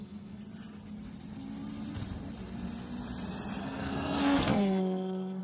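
Car engine held at high revs as the car approaches, its note creeping up in pitch. It passes close by with a rush of noise about four and a half seconds in, then the note drops suddenly and fades as the car moves away.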